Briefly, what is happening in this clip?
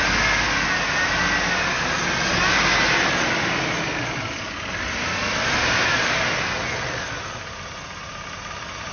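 2001 Chevrolet K2500 pickup's V8 engine idling steadily.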